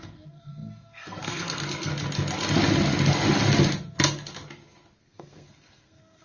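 Sewing machine stitching piping onto a neckline. It stops briefly just after the start, then runs again for about three seconds and stops, followed by a sharp click and faint fabric handling.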